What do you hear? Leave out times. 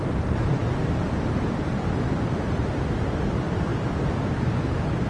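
Steady, unbroken rush of water from a mountain stream cascading over rocks.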